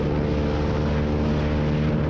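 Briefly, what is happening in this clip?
Lexmoto Viper 125 motorcycle engine under way, its pitch rising slowly.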